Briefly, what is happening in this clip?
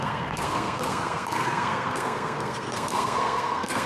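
Pickleball paddles striking a plastic pickleball during a doubles rally.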